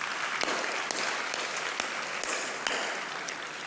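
Audience applauding, with six sharp, evenly spaced claps close to the microphone, about two a second; the applause dies away near the end.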